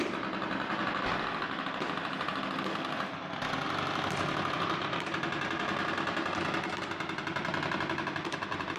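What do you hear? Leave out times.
Fireworks display: a dense, continuous crackle of rapid pops and bangs, with a few sharper, louder reports standing out now and then.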